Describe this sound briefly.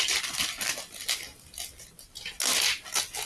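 Irregular rustling and scraping as someone rummages by hand for a toy letter.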